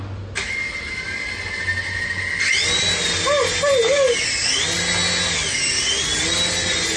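Toy RC helicopter's small electric rotor motors whining: they spin up about half a second in, grow louder as it lifts off about two and a half seconds in, and the pitch wavers up and down as the throttle changes in flight. A couple of sharp knocks come near the end.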